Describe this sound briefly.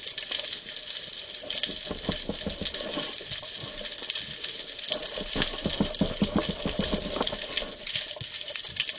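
Underwater sound picked up through a camera's waterproof housing during a dive.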